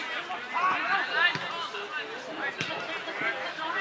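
Footballers and spectators shouting and talking over each other on a grass pitch, with a couple of short knocks in the middle.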